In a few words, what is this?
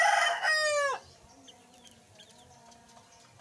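rooster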